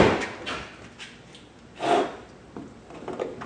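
Two loud knocks about two seconds apart, the first the loudest with a short ring after it, then a few light clicks.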